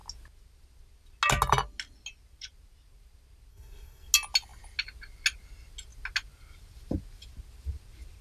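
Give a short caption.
Socket ratchet clicking and metal tools clinking in scattered bursts as bolts on a car's fuel filter are worked loose.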